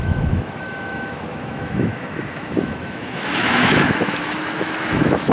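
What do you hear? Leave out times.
Wind buffeting the microphone, with a faint steady hum underneath.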